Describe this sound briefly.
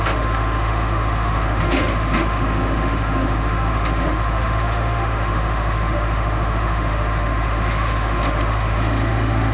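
JCB JS81 tracked excavator's diesel engine running steadily under load while it digs and loads rock into a dump truck.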